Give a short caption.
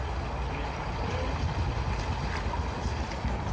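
A vehicle driving through deep floodwater: a steady low rumble with rushing, splashing water.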